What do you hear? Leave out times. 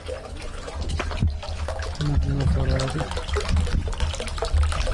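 Small garden fountain jet splashing steadily into its stone basin, with a low rumble on the microphone underneath.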